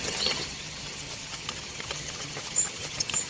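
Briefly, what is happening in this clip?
Rain pattering steadily, with scattered louder drip clicks and short high bird chirps now and then.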